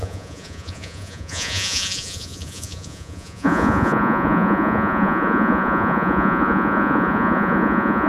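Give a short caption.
Faucet water running and splashing in a restroom sink as dark clothing is scrubbed and wrung by hand, over a steady low hum.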